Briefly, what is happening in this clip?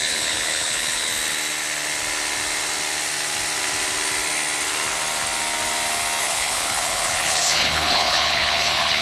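Makita rotary hammer drill boring a long bit through timber flooring into the concrete slab beneath. It runs steadily, its pitch shifting slightly as the load changes.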